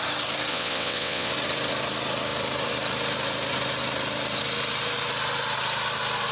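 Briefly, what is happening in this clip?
Walk-behind fodder reaper's small petrol engine running steadily under load as its cutter bar mows through tall jhenjua grass.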